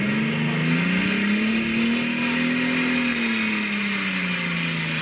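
Farm tractor's diesel engine at full throttle, dragging a weighted pulling sled. Its pitch climbs over the first couple of seconds, then sinks back as the engine lugs under the growing load.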